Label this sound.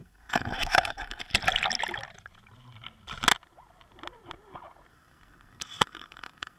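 water splash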